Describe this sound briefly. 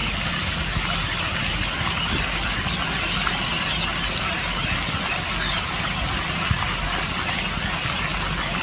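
Lake fountain jets spraying and splashing into the pond, a steady rush of water over a low rumble.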